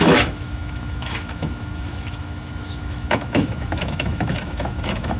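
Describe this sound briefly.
Gloved hands working a fastener loose at the top of a pickup truck's plastic radiator fan shroud.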